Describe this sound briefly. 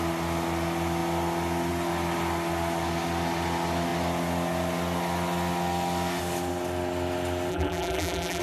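John Deere farm tractor's diesel engine running at a steady working speed, driving a PTO forage chopper, with an even, fast pulse under it.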